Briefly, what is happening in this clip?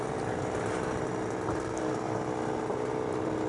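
Small boat engine running steadily at an even pitch.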